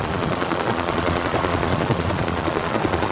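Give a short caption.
UH-60 Black Hawk helicopters running close by, rotors turning with a steady, rapid blade chop over the turbine noise.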